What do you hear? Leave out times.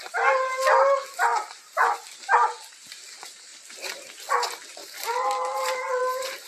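Dogs barking and yelping repeatedly.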